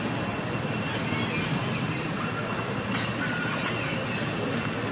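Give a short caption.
Wild birds calling throughout: repeated short high chirps and a few clear whistles that slide down in pitch.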